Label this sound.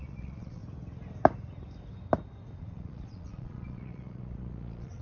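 cricket bat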